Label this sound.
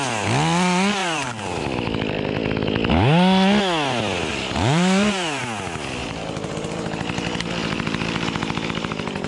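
chainsaw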